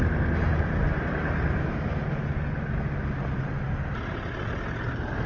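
A 4WD ute driving slowly along a sandy track, its engine running with a steady hum, heard from a camera mounted on the outside of the vehicle.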